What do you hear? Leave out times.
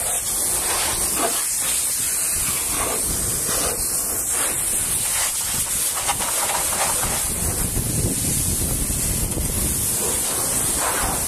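High-pressure water jet from a pressure washer lance hissing steadily against a truck's side panels and steps, its tone shifting a little as the jet moves over the surfaces.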